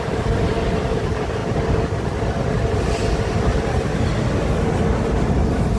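Wind buffeting a phone's microphone as a steady low rumble, with a faint steady hum underneath.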